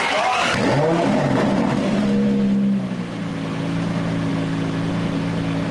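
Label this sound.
car engine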